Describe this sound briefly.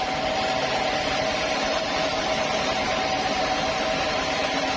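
Large band sawmill running steadily, its blade sawing through a log, with a constant whine over a steady rush of noise.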